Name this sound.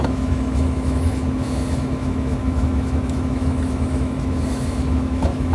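screwdriver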